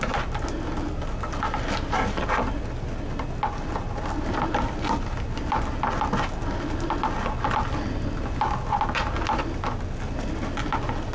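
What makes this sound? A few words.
deco mesh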